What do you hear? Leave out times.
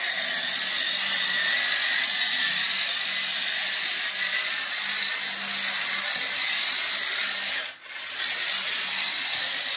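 Small electric drive motor and its gear train whining steadily as a homemade RC four-wheel tractor drives.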